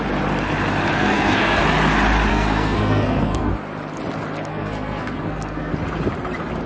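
A motor vehicle passing on the road: engine and tyre noise swells to a peak about two seconds in, then fades. Wind buffets the microphone.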